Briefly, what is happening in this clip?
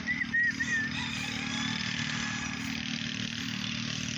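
An engine running steadily in the background.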